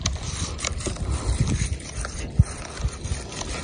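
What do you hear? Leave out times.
Wind buffeting the microphone in uneven low gusts, with rubbing and handling noise from clothing and the rod, and a couple of sharp clicks.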